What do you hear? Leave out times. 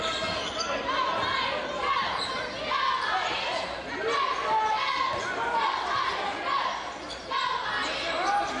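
Live college basketball play on a hardwood court.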